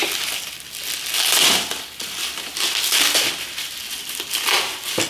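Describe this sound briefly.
Plastic bags crinkling and rustling as small wrapped parts are handled and slit open with a cutter.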